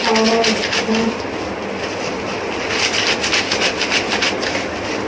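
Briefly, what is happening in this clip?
Wet, soapy cotton cloth rubbed and squeezed between the hands, a faint rapid squishing and rustling in two spells.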